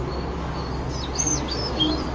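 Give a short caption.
Fischer's lovebirds chirping.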